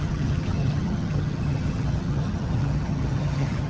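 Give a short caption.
Wind buffeting the camera microphone: a steady low rumble throughout.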